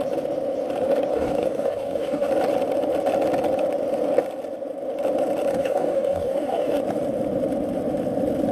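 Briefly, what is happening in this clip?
Sector 9 skateboard wheels rolling over rough, cracked asphalt: a steady rolling rumble with scattered clicks as the wheels cross cracks. The sound dips briefly a few times.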